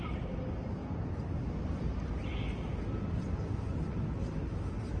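Street ambience in Manhattan: a steady low rumble of city traffic, with two short high-pitched sounds, one at the start and another about two and a half seconds later.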